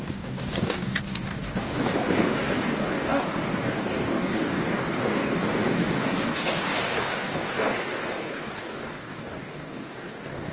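Water splashing and streaming as a cast net full of mullet is hauled up at the side of a boat, with wind on the microphone. The splashing is heaviest from about two to eight seconds in, after a few sharp knocks at the start.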